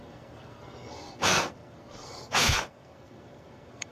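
Two short puffs of air blown into an open 3.5" floppy drive to clear dust out of it, about a second apart.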